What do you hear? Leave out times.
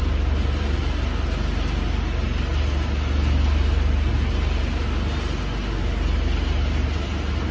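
Idling truck engine: a steady low rumble with an even hum above it.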